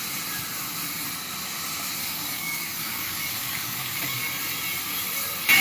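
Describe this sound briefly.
Steady high hiss of a sawmill running, broken by a few sharp knocks.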